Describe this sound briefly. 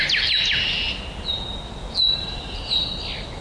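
Songbirds singing.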